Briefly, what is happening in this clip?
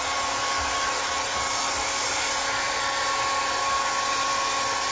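Hair dryer running steadily: a continuous rush of blown air with a thin, steady whine in it.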